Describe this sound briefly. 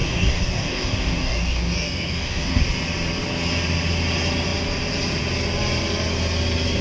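FIMI X8 SE quadcopter drone's propellers whirring steadily overhead as it hovers and descends, a hum of several steady tones with a thin high whine.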